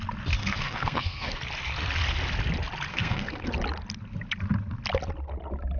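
Lake water rushing and splashing over an action camera on the deck of a heeling Sunfish sailboat. Near the end the sound turns muffled, with bubbling, as the camera goes under the water.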